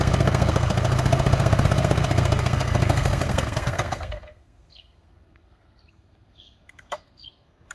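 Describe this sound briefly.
Vintage two-stroke outboard motor.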